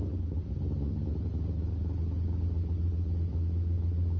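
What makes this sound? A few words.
car engine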